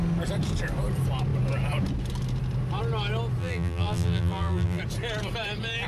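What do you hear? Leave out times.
Honda Civic four-cylinder engine, breathing through a jerry-rigged open air intake, pulling up a hill as heard inside the cabin.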